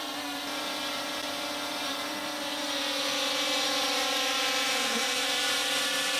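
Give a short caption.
Multirotor drone's propellers running with a steady, many-toned whine.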